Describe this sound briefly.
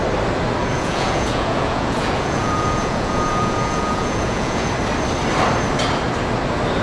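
Steady factory-floor machinery noise on a truck assembly line. A few faint high whines come and go, with some light knocks.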